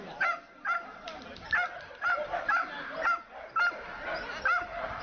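A dog barking over and over, short barks at about two a second, with voices chattering in the background.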